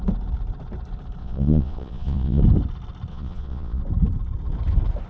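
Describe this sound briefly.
Water slapping and lapping against a small fishing boat's hull, with wind buffeting the microphone in uneven gusts.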